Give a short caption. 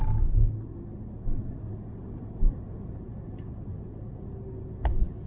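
Cabin sound of a Suzuki Jimny JB64 driving a rough mountain road: a steady low drone of the car in motion, broken by irregular heavy low thumps and rumbles and a few sharp clicks.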